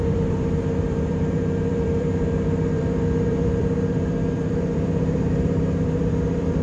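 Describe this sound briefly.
Steady drone of a bus's engine and road noise heard from inside the cabin while cruising at highway speed.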